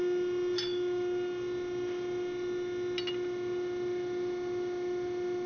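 A small electric motor running at a steady pitch, a constant whine, with two short clicks, about half a second in and about three seconds in.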